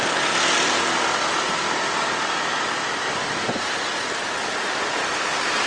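Motor scooter riding along a city street: its small engine running steadily at road speed under a dense rush of road and wind noise, with other traffic around. A brief sharp tap about three and a half seconds in.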